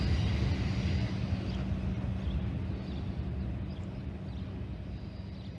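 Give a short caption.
Rumble of a freight train's autorack cars rolling away on the rails.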